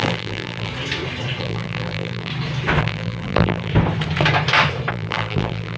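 Irregular sharp knocks and clicks of a kitchen knife cutting jackfruit and pieces landing in a metal pot, about seven in all, mostly in the second half, over a steady low hum.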